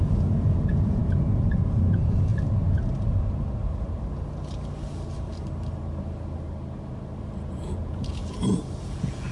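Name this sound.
road traffic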